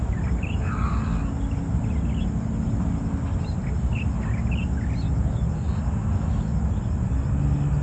Riverside Park, Birds singing
Zoom H4n +Rode NT4